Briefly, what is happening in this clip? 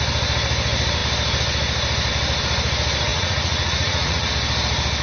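Large band sawmill running steadily, its blade cutting lengthwise through a teak log.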